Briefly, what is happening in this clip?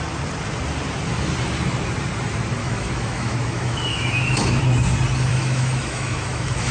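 A motor engine runs with a steady low rumble.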